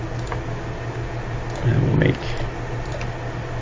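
Computer mouse buttons clicking: a handful of short, sharp clicks spaced irregularly, over a steady low hum.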